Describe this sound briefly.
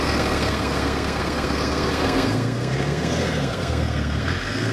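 Diesel engines running in several abruptly cut clips: the Mercedes GLE 350d's three-litre inline-six diesel and the old Unimog 411's small 34 hp four-cylinder diesel.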